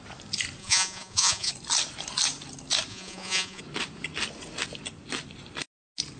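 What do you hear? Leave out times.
Close-miked chewing of a mouthful of rice and raw ulam.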